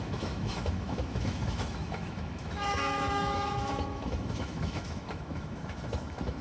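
Passenger train coaches rolling past, the wheels rumbling and clattering over the rails. About two and a half seconds in, a train horn sounds once for about a second and a half.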